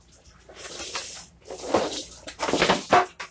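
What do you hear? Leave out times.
Hand wiping and scrubbing of a grow tent's reflective floor liner with a vinegar-and-water cleaner.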